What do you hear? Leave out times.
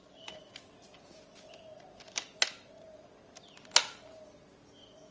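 Hard plastic parts of a vacuum cleaner clicking and knocking as they are handled and fitted back together.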